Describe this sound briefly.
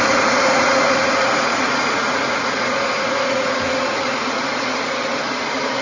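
Dyson DC33 upright vacuum cleaner switched on with a click.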